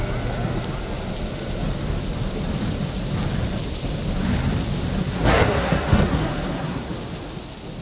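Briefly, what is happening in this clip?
Ambient soundtrack ending on a low, thunder-like rumble with a rain-like hiss.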